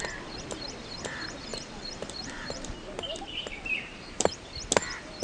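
Small birds chirping in quick, repeated high notes over a quiet outdoor background, with three sharp, evenly spaced knocks about half a second apart near the end.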